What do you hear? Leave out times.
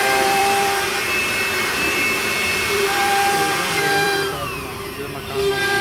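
CNC router cutting grooves in a wooden door panel: the spindle keeps up a steady high whine over the rasp of the bit in the board, with whines gliding up and down in pitch as the gantry moves.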